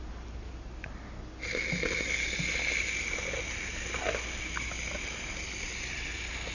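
Aerosol can of Barbasol shaving cream being sprayed: a steady hiss with a thin high whistle that starts about one and a half seconds in, as foam streams out of the nozzle.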